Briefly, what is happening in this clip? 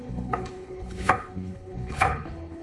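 Chef's knife dicing peeled apple on a wooden cutting board.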